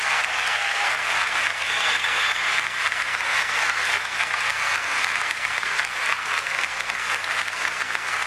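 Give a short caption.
Large concert audience applauding steadily in a long, unbroken ovation.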